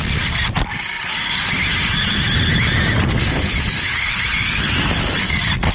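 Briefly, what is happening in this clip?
Onboard sound of a 1/10 scale electric 4WD RC buggy racing on a dirt track. The motor and drivetrain whine rises and falls with the throttle over a rough rumble from the tyres and chassis on the dirt.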